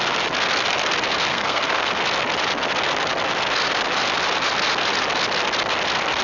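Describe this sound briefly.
Wind rushing over the microphone of a handlebar-mounted camera on a road bike descending at speed: a loud, steady rushing noise with no breaks.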